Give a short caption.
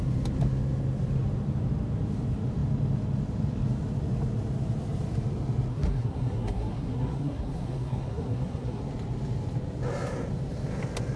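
Steady road and engine noise from inside a moving car's cabin.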